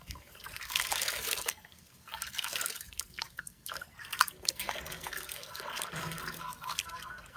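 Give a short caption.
Hands splashing and scooping water in a plastic tub, rinsing tie-dyed cloth in its food-colouring dye bath.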